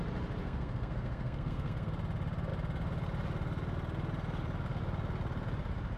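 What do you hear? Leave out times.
A small motorbike engine idling close by, a steady low rumble.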